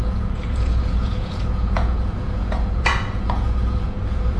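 Water poured from a steel cup into a bowl of gram flour, then a steel spoon stirring the wet batter, with a few clinks of the spoon against the ceramic bowl, one about three seconds in ringing briefly. A steady low hum runs underneath.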